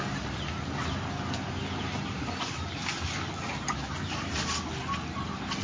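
Chickens clucking, with sugar cane leaves rustling now and then as someone pushes through the stalks.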